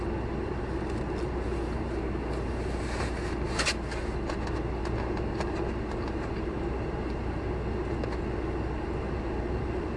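Steady hum of a parked car running, heard inside its cabin, with a few faint clicks and one sharper click about three and a half seconds in.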